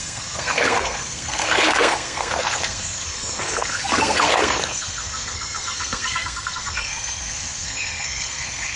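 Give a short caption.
Water splashing.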